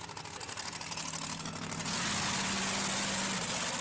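Monster truck engine revving as it drives across dirt, its pitch stepping up. About halfway through it gets much louder, with a loud rush of noise as the truck comes close past.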